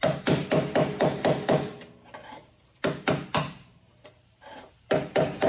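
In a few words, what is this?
hammer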